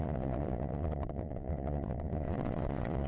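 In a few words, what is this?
gunshot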